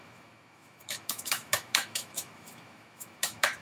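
Tarot cards being shuffled by hand: about a dozen light, irregular clicks and snaps of card edges, starting about a second in.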